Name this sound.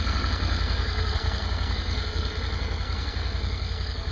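ATV engine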